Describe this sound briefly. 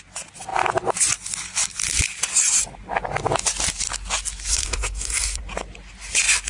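Scissors cutting and cracking through a hardened clay donut: many short, crisp snaps and crunches of the dry clay breaking, with brief pauses.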